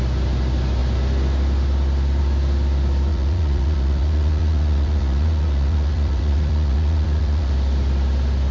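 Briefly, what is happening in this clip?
Van's RV-7's piston engine and propeller droning steadily in the cockpit during slow flight.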